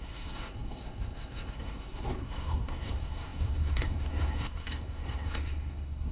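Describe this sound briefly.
A dog's fur brushing and rubbing across paper close to the microphone.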